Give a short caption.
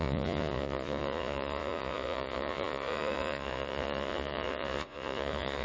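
Traxxas E-Maxx electric RC monster truck driving fast over grass, heard from on board: the whine of its electric drive rises and falls with its speed over a steady rush of drivetrain, tyre and wind noise, with a few sharp knocks as it bounces.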